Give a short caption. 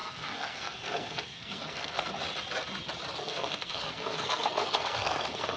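Plastic toy truck pushed by hand, its plastic wheels scraping and rattling over gritty concrete, with a few sharp knocks later on.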